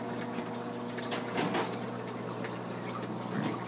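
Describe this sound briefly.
Aquarium filter or pump running: a steady faint electrical hum over quiet water bubbling.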